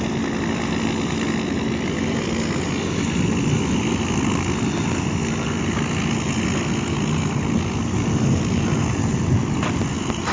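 Propeller aircraft engine droning steadily, a little louder in the middle.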